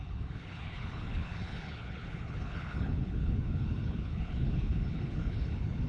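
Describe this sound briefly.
Gulfstream business jet's turbofan engines running as it taxis.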